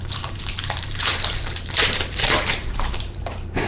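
Plastic crinkling and rustling as hands handle a stack of trading cards, in several short, irregular bursts.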